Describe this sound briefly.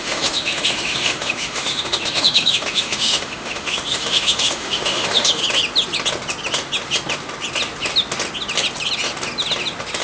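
A flock of American goldfinches twittering: many overlapping runs of quick, high chirps, with wing flutters as birds land on and leave the feeders.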